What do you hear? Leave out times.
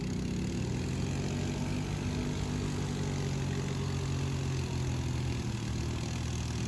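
ATV engine revving up and down repeatedly as the machine churns through a mud hole.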